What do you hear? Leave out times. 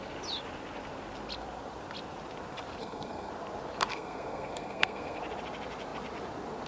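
Outdoor ambience.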